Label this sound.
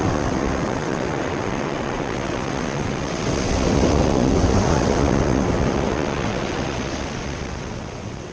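ocean waves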